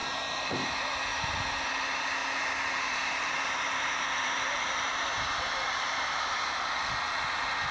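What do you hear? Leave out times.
Heat gun running steadily, blowing hot air onto the bonded front safety glass of a CRT to soften the bond and loosen the glass.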